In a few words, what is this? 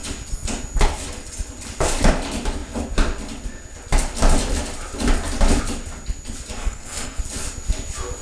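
heavy bag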